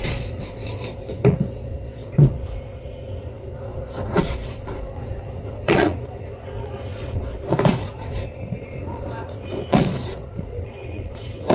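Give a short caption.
Kitchen knife slicing through a tomato and tapping on a wooden cutting board.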